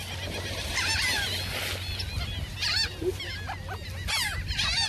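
A flock of gulls calling, many short overlapping squawks in quick succession, over a steady low rush of background noise.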